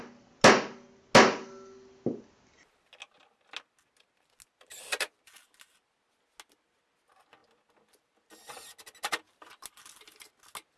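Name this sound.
hammer strikes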